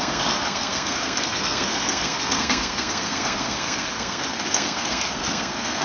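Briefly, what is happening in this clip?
Heavy rain from a rainstorm falling steadily.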